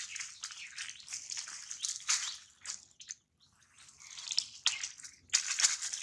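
Dry fallen leaves crackling and rustling in uneven spurts as a baby monkey crawls over them, loudest about five and a half seconds in.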